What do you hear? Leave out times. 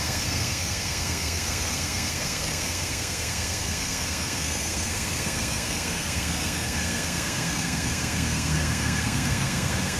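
Steady rushing noise with a constant low hum.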